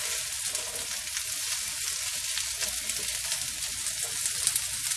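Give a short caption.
Sliced vegetables sizzling in canola oil in a nonstick frying pan over high flame, a steady hiss, with occasional clicks and scrapes as a spatula stirs them.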